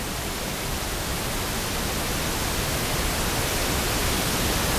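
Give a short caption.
Pink noise.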